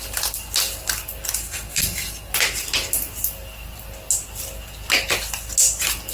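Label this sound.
slime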